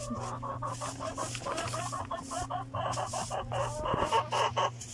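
Chickens clucking in quick, busy runs of short calls, over a soft rhythmic hiss of powdered lime being shaken out of a plastic bottle.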